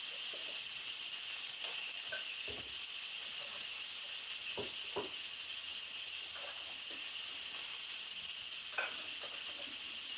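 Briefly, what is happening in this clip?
Electric pressure cooker venting steam through its release valve in a steady, loud hiss: a quick pressure release, with the float pin not yet dropped. A few light clinks and knocks of dishes come now and then.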